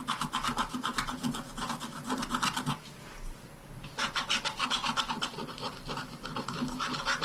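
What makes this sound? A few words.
scratch stylus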